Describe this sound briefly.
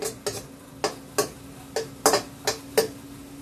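Metal spoon clinking and scraping against a nonstick wok as meat is stirred.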